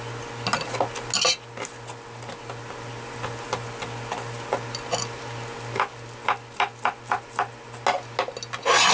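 Kitchen knife cutting rolled kelp pancake on a wooden cutting board: a few sharp knocks and a scrape about a second in, then a quick run of about nine knocks from about six seconds in, ending in a short scraping rustle.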